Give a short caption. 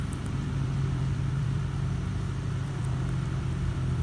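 A motor running steadily in the background, a low hum that wavers slightly in pitch, like an idling engine.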